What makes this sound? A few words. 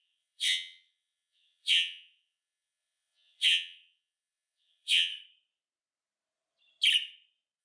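budgerigar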